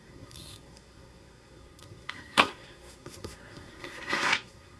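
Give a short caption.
Tape runner drawn along the edge of a planner page in about seven short, soft rasping strokes.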